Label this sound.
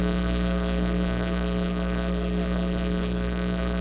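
mains hum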